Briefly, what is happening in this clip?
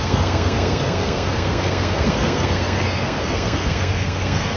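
Small surf breaking and washing up over the sand at the water's edge, a steady wash of sound, with wind buffeting the microphone.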